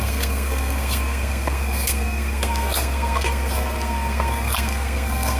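A person chewing a peanut-filled fried pastry (wadai untuk-untuk), with a few faint, crisp crunching clicks scattered over a steady low hum.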